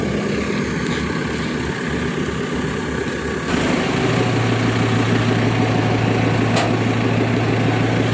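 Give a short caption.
JCB backhoe loader's diesel engine running as the machine is driven on a flatbed truck's ramp.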